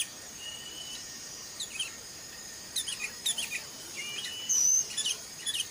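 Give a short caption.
Small birds chirping and calling in many short, high notes, over a steady high insect hum.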